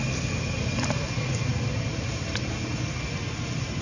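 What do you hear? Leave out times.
Steady low outdoor background rumble with a few faint ticks.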